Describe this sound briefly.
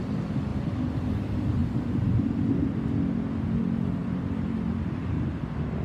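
Boeing 737-800 with CFM56-7B turbofans passing high overhead.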